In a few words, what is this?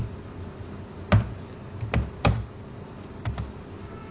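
computer keyboard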